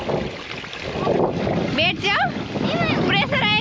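Water gushing from a farm water pump's outlet pipe and splashing onto the ground, a steady rush that grows louder about a second in. Voices come over it twice in the second half.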